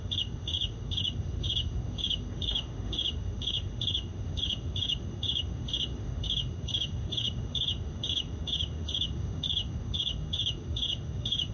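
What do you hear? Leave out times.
A short, high chirping call repeated over and over from an unseen animal.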